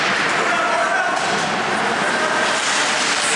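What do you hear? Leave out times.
Ice hockey game sounds: skates scraping on the ice, sharp clacks and thuds of sticks, puck and boards, and brief shouts from players and spectators. The din is loud for the first two-thirds.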